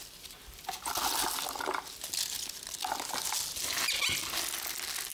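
Gloved hands tossing and squeezing salted pepper leaves with wet chili-paste seasoning in a large bowl, a rustling, squelching mix of small wet sounds. There is a sharp click about four seconds in.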